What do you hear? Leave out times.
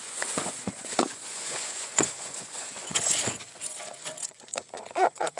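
Hard plastic gun case being handled close to the microphone: scattered knocks and clicks with scraping and rustling.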